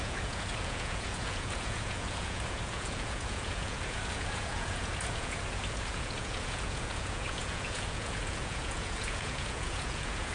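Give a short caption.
Steady rain falling on a flat concrete roof and its puddles, with scattered sharp ticks of individual drops.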